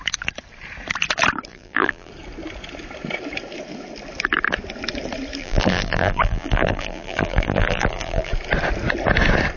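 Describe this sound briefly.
Water sloshing and gurgling around an action camera's waterproof housing as it is carried at and just below the surface.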